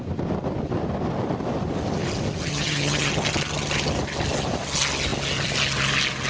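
P-40 Kittyhawk's V-12 engine at takeoff power as the fighter lifts off and passes close by. Its steady drone drops in pitch about four seconds in as it goes past, with gusty wind buffeting the microphone.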